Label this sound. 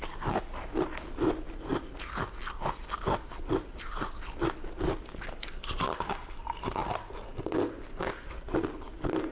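ice chewing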